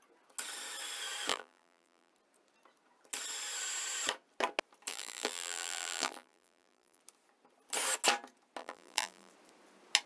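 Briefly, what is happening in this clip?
Cordless drill running in short whirring bursts as it drives small screws into a wooden block, with scattered clicks and knocks in between.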